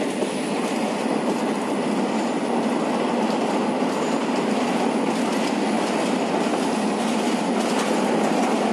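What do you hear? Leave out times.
Passenger train running at speed: a steady rumble of wheels on the rails.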